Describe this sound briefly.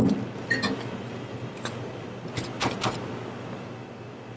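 Dough being pressed and patted flat on a wooden tray.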